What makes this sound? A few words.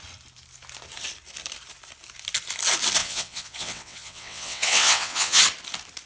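paper peeling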